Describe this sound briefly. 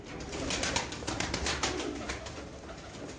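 A loft full of domestic pigeons cooing, many overlapping low rolling coos throughout.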